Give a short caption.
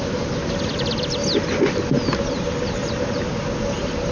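Small birds calling.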